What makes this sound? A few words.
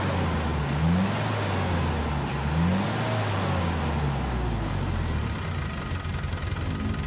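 diesel engine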